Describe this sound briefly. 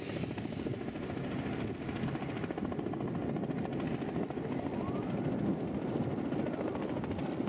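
Robinson R44 Raven II helicopter flying in on approach. Its two-bladed main rotor beats in a fast, steady chop over the drone of its six-cylinder piston engine, growing louder as it comes closer.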